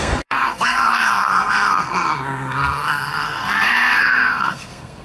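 Two grey cats fighting, one letting out a long, low yowl that lasts about four seconds and dies down near the end.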